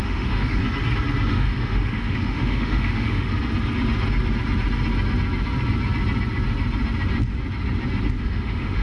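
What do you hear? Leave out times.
Cessna 150 light aircraft's engine and rushing airflow past a wing-mounted camera during landing.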